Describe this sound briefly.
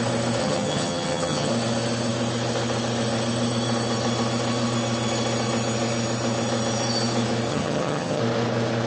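Bandsaw motor running steadily while its blade cuts a curve through a block of scrap wood, with a constant hum under the cutting noise.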